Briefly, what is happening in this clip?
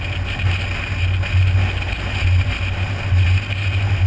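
Car driving at road speed: a steady low drone of engine and tyres with rushing air, picked up by a GoPro mounted on the car.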